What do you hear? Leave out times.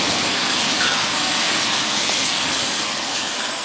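Heavy surf breaking and washing in, a steady rushing noise, with gulls giving short, falling cries over it again and again.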